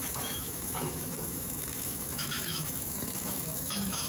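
Pieces of beef and pork sizzling on a slotted yakiniku grill plate over flames, with a few sharper crackles about two and a half and four seconds in.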